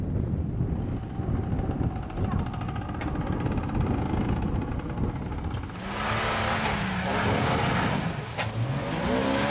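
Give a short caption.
Modified Jeep Wrangler's engine revving in repeated bursts, pitch climbing and falling, as it claws up a steep dirt hill.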